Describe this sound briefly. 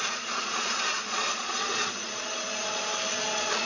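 Bandsaw running and cutting a thick wooden board along a curved line: a steady motor hum under the continuous hiss and rasp of the blade in the wood.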